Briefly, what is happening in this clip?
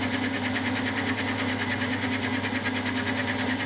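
Milling machine running steadily while a 60-degree dovetail cutter machines the bedways of a cast-iron model lathe bed: an even, continuous whirr of spindle and cut that holds the same level throughout.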